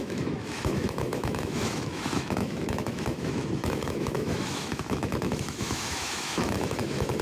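Aerial fireworks display: rapid, overlapping bangs and cracks of shells bursting overhead. Near the end comes a hissing stretch as a volley of comets shoots up.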